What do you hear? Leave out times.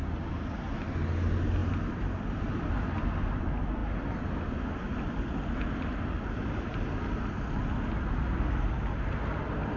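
Road traffic on a town street.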